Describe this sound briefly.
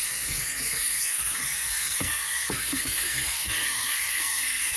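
McCulloch 1385 steam cleaner's wand hissing steadily as it jets steam.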